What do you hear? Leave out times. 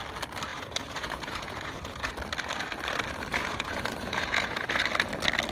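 Child's bicycle with training wheels rolling along a concrete sidewalk.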